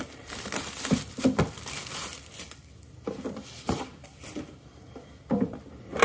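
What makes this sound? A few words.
plastic wrap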